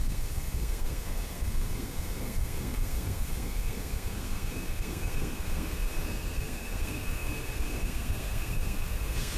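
Low rumbling background noise with a faint high whine that slowly rises in pitch, and a brief burst of hiss near the end.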